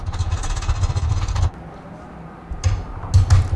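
Small metallic clicks and rattles as a bolt is fitted by hand through the holes of a metal TV wall-mount plate on the back of a television, over low rumbling handling noise. A few sharper clicks and knocks come about three seconds in.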